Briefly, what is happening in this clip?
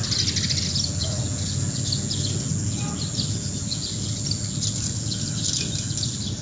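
Outdoor ambience by an urban pond: a steady low rumble of distant city traffic under a steady high hiss.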